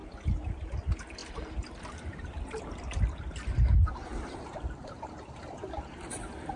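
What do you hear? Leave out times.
Small water sounds, trickling and lapping against the metal boat hull, under a few low thumps.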